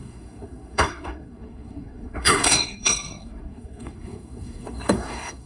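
Kitchenware clinking and knocking: one sharp knock about half a second in, a quick run of three or four ringing clinks about halfway through, and a duller knock near the end.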